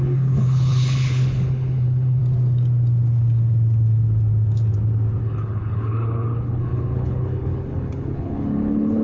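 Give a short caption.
Mazda 323F BG GT's four-cylinder engine heard from inside the cabin, pulling hard on a track lap, its pitch gliding up and down with the revs.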